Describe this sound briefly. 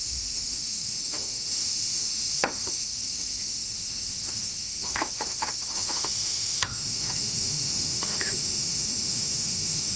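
A steady high-pitched insect chorus.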